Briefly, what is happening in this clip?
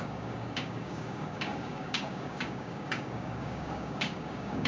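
Chalk writing on a blackboard.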